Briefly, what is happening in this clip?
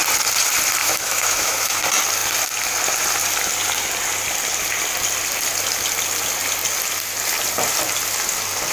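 Diced potatoes, green chillies and curry leaves sizzling steadily in hot oil in a kadhai.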